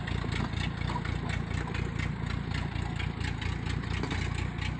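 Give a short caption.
Engine of a tracked rice-hauling cart, loaded with bags of rice and crawling through deep paddy mud.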